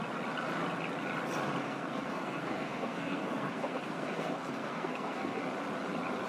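Motorboat engine running steadily as the boat moves across the lake, an even drone with water and wind noise mixed in.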